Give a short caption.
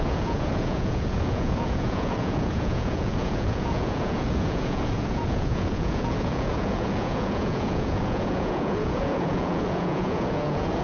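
Several radio-controlled 4WD off-road racing cars running on a dirt track, their motors rising and falling in pitch as they accelerate and brake through the corners.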